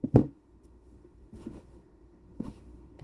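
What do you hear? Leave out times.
Scissors snipping the string at a knot on a plastic-bead necklace, with beads clicking as it is handled: scattered short snips and clicks.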